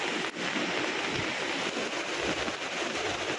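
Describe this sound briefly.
Steady rain falling on open water, an even hiss of drops striking the surface.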